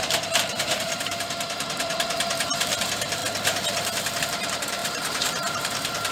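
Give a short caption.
Rigitrac SKH95 tractor running under load, driving a boom-mounted Mense RP 8L clearing shear through hedge brush. A steady high whine sits over the engine, with a fast rattling chatter and now and then a sharp crack as branches are cut.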